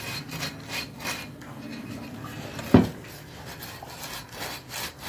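Sandpaper scrubbed back and forth on a microwave oven's magnetron, repeated scratchy rasping strokes, rubbing off carbon deposits. A single sharp knock a little over two and a half seconds in.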